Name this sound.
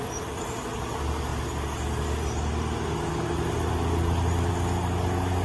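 rumble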